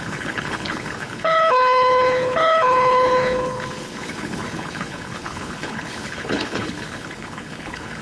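Two-tone 'ding-dong' doorbell chime rung twice, about a second apart, the second chime ringing out and fading over about a second.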